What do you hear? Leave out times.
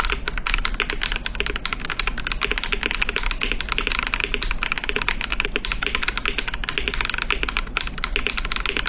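Fast, continuous typing on a KBD67 Lite mechanical keyboard with Akko CS Red Rose linear switches (lubed with Krytox 205g0), a polycarbonate plate and GMK 8008 ABS keycaps: a dense stream of keystroke clacks with a few brief breaks.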